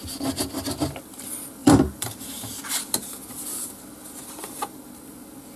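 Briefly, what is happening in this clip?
Hands working paper and a glue pot: soft rubbing and rustles of card as adhesive is applied.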